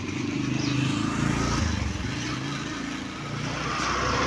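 A motor vehicle's engine running on the street, a low steady hum that swells about a second in and again near the end.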